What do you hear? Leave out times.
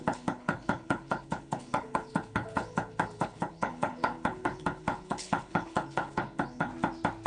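Kitchen knife chopping wood ear mushrooms on a thick wooden chopping board.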